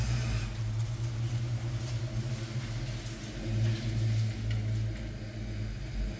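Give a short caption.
Fox-body Ford Mustang's engine running as the car pulls out of its parking spot and drives away, with a few brief rises in engine speed.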